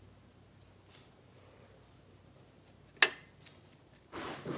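Scissors snipping at the rubber neck of a slime-filled balloon: a few faint clicks, one sharp snip about three seconds in, then a short rustle of the blades and rubber near the end.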